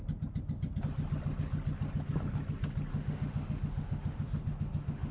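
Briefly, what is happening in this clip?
Outrigger fishing boat's inboard engine running at a steady pace, an even, fast pulsing chug.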